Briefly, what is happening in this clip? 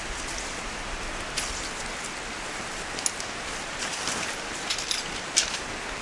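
Nylon tent fabric rustling and crinkling as a large tent is collapsed and folded, scattered crackles over a steady rushing noise.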